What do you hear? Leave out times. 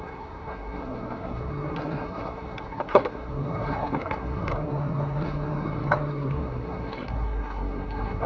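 Jeep Wrangler TJ engine heard from inside the cab, crawling slowly over a rough dirt trail.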